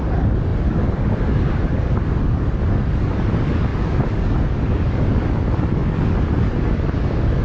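Steady wind buffeting the microphone on the open deck of a boat under way, with the wash of water underneath.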